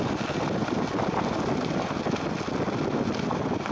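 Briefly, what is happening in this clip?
Wind rushing over the microphone with the road noise of a vehicle driving along a dirt road, a steady rushing that holds at one level.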